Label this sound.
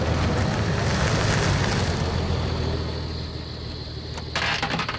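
tow truck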